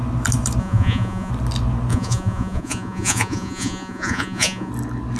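Hands kneading and squeezing watery Elmer's-glue slime in a ceramic bowl, giving faint, irregular wet clicks.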